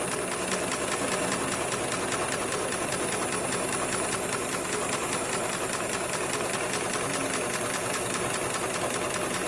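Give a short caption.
HIGHTEX 7273 CNC automatic industrial sewing machine stitching continuously at high speed: a rapid, even needle rhythm with a thin high whine over it.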